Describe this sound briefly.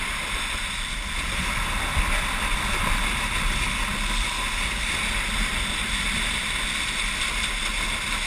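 Steady rush of water spray and wind from a wakeboard being towed across a lake, heard from a helmet-mounted camera. A couple of short knocks stand out.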